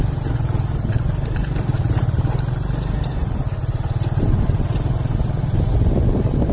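Motorcycle engine running steadily, a low even rumble of rapid firing pulses.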